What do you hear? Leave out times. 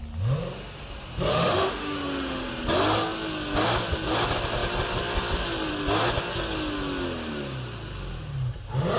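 Volkswagen Phaeton's 4.2-litre V8 free-revved hard again and again, each rev climbing fast to the top and falling back, with loud harsh blasts at the peaks as it hits the rev limiter.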